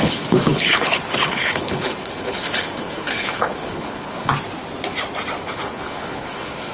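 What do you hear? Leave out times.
Cardstock rustling and sliding over a craft mat as pieces are picked up and positioned by hand, with scattered light taps.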